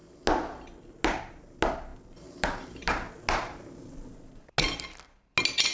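About six sharp whacks on a hard tabletop, roughly half a second apart, then two quick clattering flurries near the end with the ringing clink of a china plate.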